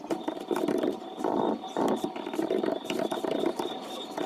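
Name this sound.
cat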